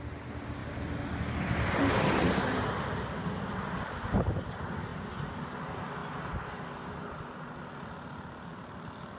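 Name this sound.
motorized bicycle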